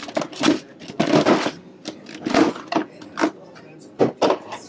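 Clear plastic blister tray and plastic wrapping crinkling and clicking as they are handled, an irregular run of short crackles.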